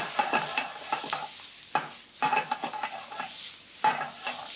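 Beef strips, onion, peppers and tomato sizzling in a frying pan over high heat, with repeated scrapes and clacks of a metal utensil stirring and tossing them.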